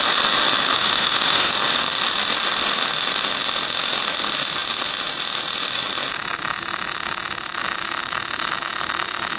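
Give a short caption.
MAG welding arc burning steadily, running round and even with no stutter: the sign that power has been raised enough for the plate thickness and the parameters fit.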